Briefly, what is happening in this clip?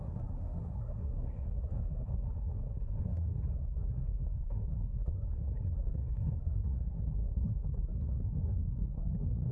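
Distant Atlas V rocket climbing on its RD-180 first-stage engine.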